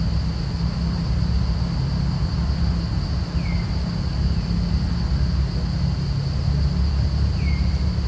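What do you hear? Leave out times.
Outdoor ambience: a steady high insect drone over a low steady rumble.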